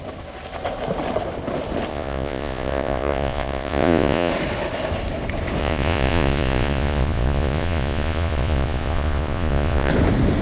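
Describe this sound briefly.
Wind buffeting the action camera's microphone while a snowboard scrapes and hisses over spring snow on the descent.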